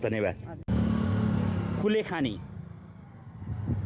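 A woman's last spoken words, then a steady low hum of a running engine, with a short word spoken over it about two seconds in.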